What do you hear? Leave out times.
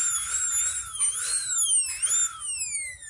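Dental high-speed air-turbine handpiece (drill) running in about five bursts. Each burst is a high-pitched whine over a hiss, and its pitch glides down as the drill winds down after each press.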